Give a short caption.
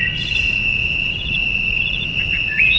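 Animal calls.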